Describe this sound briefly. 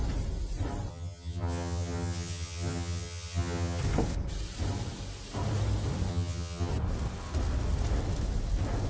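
Carrots, peas and rice sizzling in a hot stainless steel frying pan as they are stirred and tossed with a wooden spatula, a steady hiss with a few sharp clicks.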